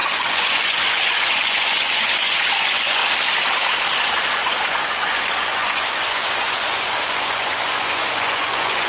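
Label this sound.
waterfall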